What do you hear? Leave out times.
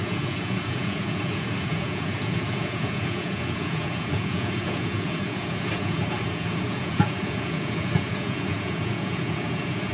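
A covered wok cooking on a gas stove burner: a steady hiss, broken by four short sharp pops.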